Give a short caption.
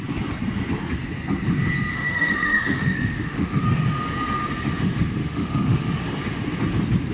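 LNER Azuma high-speed train passing close by.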